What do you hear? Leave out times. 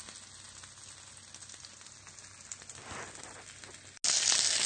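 Pieces of pork neck and sausages sizzling on a hot thick griddle, a steady frying hiss.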